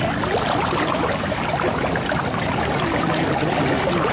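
Fast-flowing muddy floodwater running past bushes and a stump: a steady wash of moving water.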